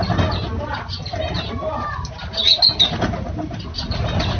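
Flock of lovebirds chattering with many small high chirps and wing flaps as they feed, with a quick run of three loud, shrill calls a little past the middle.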